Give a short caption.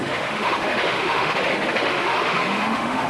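Jet aircraft engine noise: a steady rush with a low hum that wavers in pitch.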